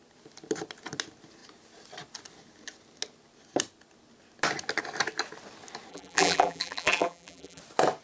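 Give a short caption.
Plastic case of an Inverto LNB being pried and cut open with a utility knife.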